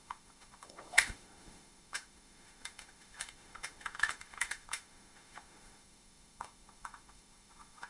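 Small screwdriver tightening the screws of an analogue multimeter's back cover, making scattered light clicks and scrapes. One sharper click comes about a second in.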